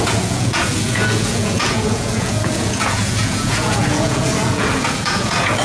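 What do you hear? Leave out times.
Scallops frying and sizzling on a teppanyaki iron griddle.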